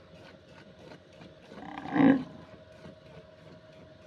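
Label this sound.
cow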